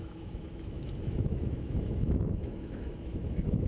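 Wind buffeting the microphone over the steady low rumble of a sportfishing boat at sea.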